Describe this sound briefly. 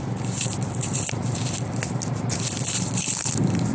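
2003 Subaru WRX's turbocharged flat-four idling steadily through a 3-inch cat-back exhaust with a Cherry Bomb muffler, a low, even rumble.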